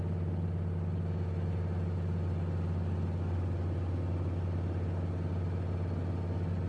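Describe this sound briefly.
Steady low drone of an aircraft engine heard from aboard the aircraft, a deep even hum with fainter overtones above it and no change in pitch.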